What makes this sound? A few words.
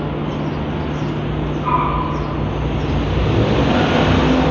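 traffic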